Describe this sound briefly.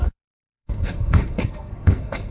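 Football being juggled.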